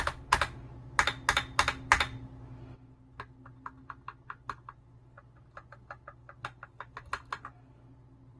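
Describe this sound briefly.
Typing on a Keycool KC84 mechanical keyboard with lubed Gateron KS9 Black linear switches, a steel plate, an ABS case and pudding keycaps. Long runs of rapid typing alternate with runs of separate keystrokes, some of them faint.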